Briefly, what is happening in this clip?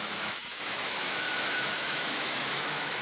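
John Deere super stock pulling tractor's turbocharged diesel engine running flat out under load as it pulls the weight sled.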